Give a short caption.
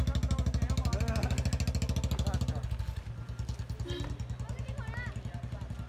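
Motorcycle engine running with a fast, even beat, heard close from the bike itself.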